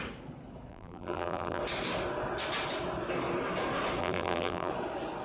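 A hot pan on a gas range sizzling: the sizzle starts suddenly about one and a half seconds in and holds steady, with a few knocks of metal pan and utensils.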